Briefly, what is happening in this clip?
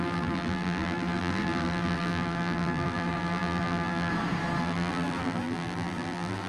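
Mobile crane's diesel engine running steadily under load as it lifts and swings a large water tank, its revs shifting a few times.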